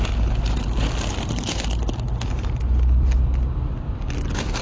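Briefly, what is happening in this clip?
Clear plastic bags crinkling in irregular bursts as a hand rummages through a box of bagged fishing lures, with two brief sudden dropouts.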